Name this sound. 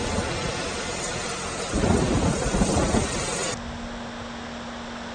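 rumble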